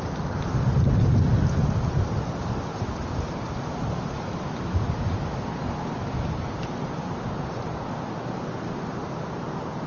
equipment used: Zoom H4, 2 x Octava MK12
2 November 2008, 06:30